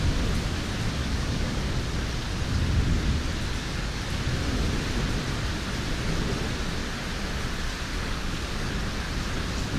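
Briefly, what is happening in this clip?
Steady rain with rumbles of thunder.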